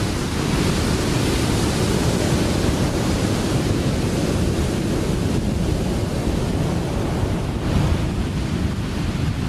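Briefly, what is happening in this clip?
Ocean surf breaking, a steady rush of white water that swells and eases, with wind on the microphone.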